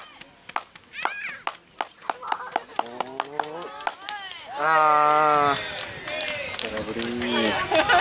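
A run of sharp claps near the microphone that starts slow and speeds up as the pitch comes, with a voice rising in pitch beneath them. After the batter's swing, a man's voice lets out one long held call, followed by a falling groan.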